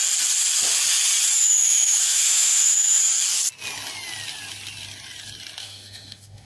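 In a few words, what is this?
blade polishing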